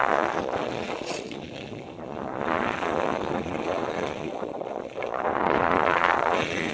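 Telemark skis scraping and sliding over thin snow cover through a series of turns, a rushing scrape that swells with each turn about every two to three seconds. Wind buffets the microphone throughout.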